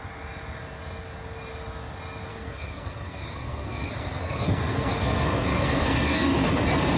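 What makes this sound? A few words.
freight train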